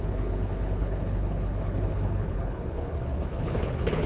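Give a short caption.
Scania N230UD double-decker bus's diesel engine and road noise heard from inside the upper deck on the move: a steady low drone with occasional clicks and rattles.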